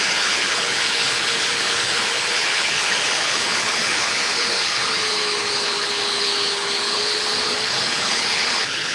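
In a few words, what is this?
angle grinder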